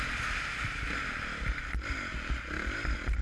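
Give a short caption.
Honda CRF450 motocross bike's single-cylinder four-stroke engine being ridden hard on a dirt track, revving up and dropping back again and again with throttle and gear changes. Heard from a GoPro in its housing, with a dense low rumble and occasional knocks from the bumps.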